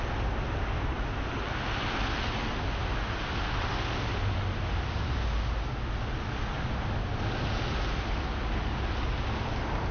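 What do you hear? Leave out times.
Steady hiss of rain and tyres on a wet road.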